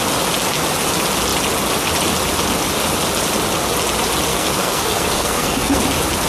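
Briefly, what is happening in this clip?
Blended tomato frying in hot oil in a nonstick pan.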